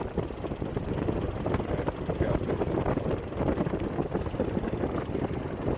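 Wind buffeting the microphone on an open powered-parachute trike in flight, as it glides down during engine-out practice.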